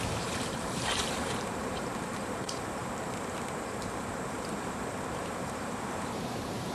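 Steady wash of outdoor noise, wind on the microphone over river water, with one brief louder burst just over half a second in and a few faint short clicks.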